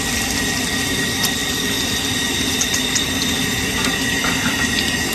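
Trout pieces deep-frying in a wide karahi of boiling oil: a steady sizzle and bubbling, with a few faint clicks.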